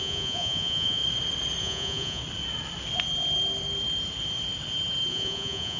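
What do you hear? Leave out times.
Insects droning steadily in several high-pitched tones.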